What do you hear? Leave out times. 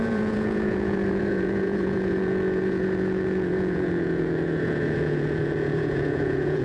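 Sport motorcycle engine at high revs on a racetrack, with a steady rush of wind noise.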